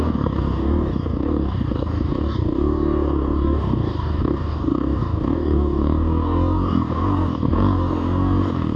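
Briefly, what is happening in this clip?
Dirt bike engine running steadily as it is ridden along a trail, with small rises and falls in pitch and no sharp revving.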